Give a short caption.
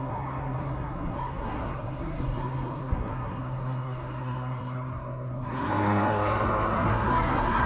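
Mazda3 1.6 turbodiesel car running on the move: a steady low engine note over road noise.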